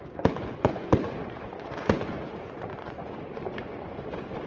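Fireworks and firecrackers going off all around: four sharp bangs in the first two seconds or so, then scattered smaller pops over a steady din of many more explosions.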